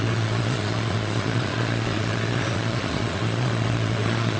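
Steady low hum with an even hiss of moving air from room ventilation, unchanging throughout.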